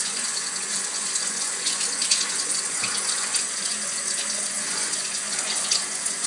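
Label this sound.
water tap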